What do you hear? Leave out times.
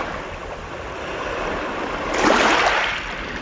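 Sea waves washing in on a rocky, seaweed-covered shore, coming in as a series of swelling surges with a steady wash between them.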